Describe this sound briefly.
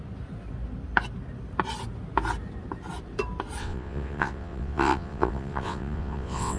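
Chef's knife mincing Chinese celery on a wooden cutting board: sharp knocks of the blade on the board at an uneven pace, with the blade scraping across the wood.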